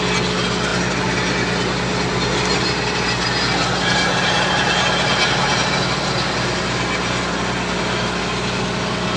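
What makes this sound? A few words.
harvester engine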